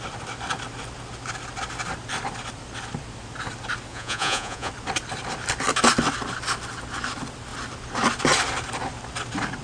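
Fingertips rubbing and pressing a moulded ornament onto a paper-towel-covered cardboard box: irregular scratchy rustling strokes, louder a little past the middle and again near the end, over a faint steady hum.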